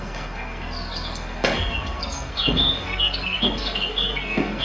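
A songbird singing: a run of quick chirping notes that step down in pitch, starting about one and a half seconds in and lasting about three seconds. Footsteps land about once a second underneath.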